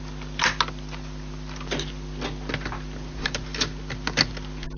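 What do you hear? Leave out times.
Scattered plastic clicks and taps from handling a ThinkPad laptop's case and parts by hand.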